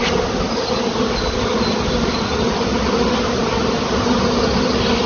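Honeybees flying around a hive entrance, a steady buzzing hum.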